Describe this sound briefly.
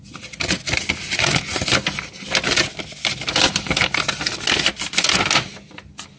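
Irregular light rustling and clicking that comes and goes in short scrapes.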